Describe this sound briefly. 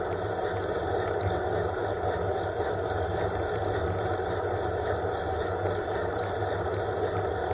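Steady riding noise from a road bike: wind rushing over the handlebar camera's microphone and tyres humming on asphalt, mixed with motor traffic on the road.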